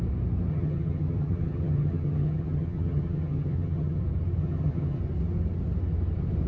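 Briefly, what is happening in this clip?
Steady low rumble of a car driving at highway speed, heard from inside the cabin: tyre, road and engine noise.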